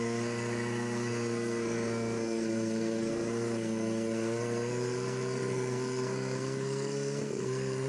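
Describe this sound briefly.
Off-road 4x4's engine held at high, steady revs under heavy load as the vehicle struggles up a slippery mud slope.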